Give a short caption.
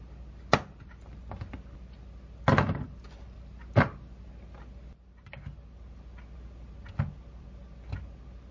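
Plastic lunch containers being handled and set down on a countertop, lids pressed shut.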